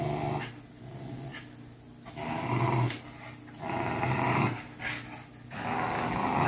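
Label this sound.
dog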